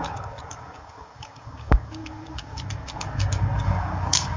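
Pens and a mechanical pencil handled on a hard tabletop: one sharp, loud plastic click about two seconds in, then light ticking and rustling of handling, with a smaller click near the end.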